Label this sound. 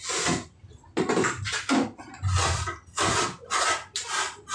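trowel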